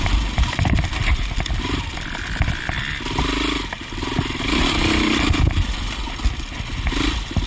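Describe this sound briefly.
2008 Husqvarna TXC 450's single-cylinder four-stroke engine being ridden hard off-road, the revs rising and falling as the throttle is opened and closed, with frequent knocks and rattles as the bike jolts over rough ground.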